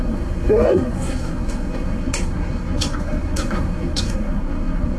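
A woman eating pizza close to the microphone: a short rising-and-falling hummed "mm" about a second in, then chewing with a few sharp, wet mouth clicks.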